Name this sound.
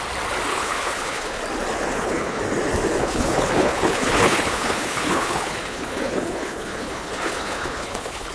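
sea waves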